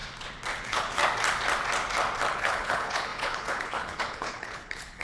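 Applause from a small group of people, hand claps, starting just after the start and dying away near the end.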